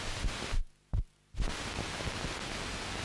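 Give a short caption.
Steady hiss and crackle of an old optical film soundtrack.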